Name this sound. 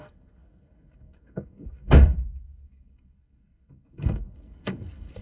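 car door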